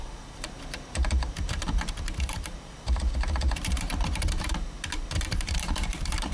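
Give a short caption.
Fast typing on a custom mechanical keyboard with Gateron Clear linear switches, PBT keycaps and a bent steel case.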